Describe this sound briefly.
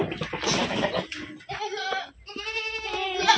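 Goats bleating, several calls one after another.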